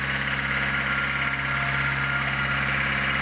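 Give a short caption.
Fire truck's engine idling steadily, a constant low hum.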